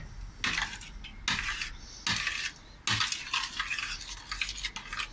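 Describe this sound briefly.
A metal spoon stirring thick tomato sauce in a stainless-steel pot, scraping softly.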